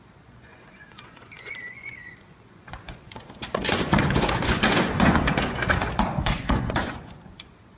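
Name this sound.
folding chairs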